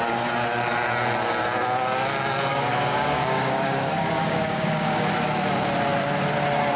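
Vintage racing go-kart engines running at speed on track, their buzzing note falling about one and a half seconds in and climbing again later as the karts slow and accelerate through the course.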